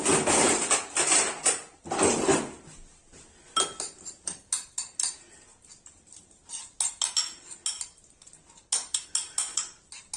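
A metal spoon stirring chopped capers, herbs and oil in a ceramic bowl: a few scraping strokes at first, then many short, irregular clinks and taps of the spoon against the bowl.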